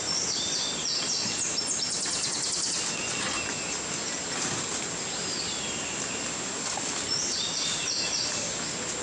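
A songbird sings twice. The first phrase of high chirps ends in a fast trill of about ten notes a second, and a shorter phrase comes near the end. A steady high insect whine runs under it, with a few soft clicks from rabbits chewing leaves.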